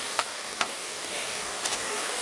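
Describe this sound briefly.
Scattered light clicks and knocks as wiring connectors and tools are handled under a car, over a steady hiss.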